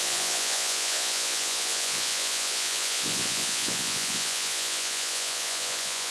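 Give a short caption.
Steady, even hiss of outdoor background noise.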